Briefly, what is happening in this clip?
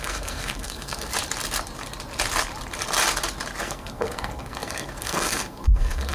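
Trading-card pack wrappers being torn open and crinkled, in irregular crackling handfuls.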